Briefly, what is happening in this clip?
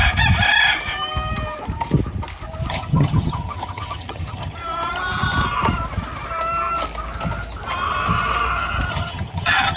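Roosters crowing, several crows one after another at different distances.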